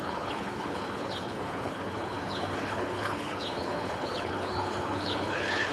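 Steady outdoor din with a low machine hum, over which small birds give short, high, downward-sliding chirps every second or so; a single sharp click sounds a little under two seconds in.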